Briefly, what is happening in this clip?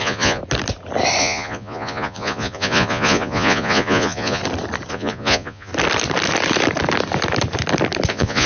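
Handling noise close to the microphone: irregular rustling and crinkling with many small clicks as toys are handled.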